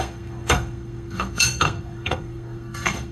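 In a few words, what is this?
plate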